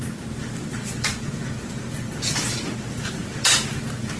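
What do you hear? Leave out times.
Short, sharp squirts and clicks from a handheld clear plastic spray bottle.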